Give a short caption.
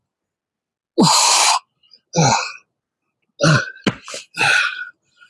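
A man's forceful breathing and grunts of effort during sandbag burpees with an overhead press.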